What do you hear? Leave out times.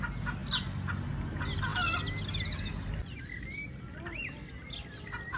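Backyard chickens clucking, with a rooster crowing and small birds chirping over a low steady rumble.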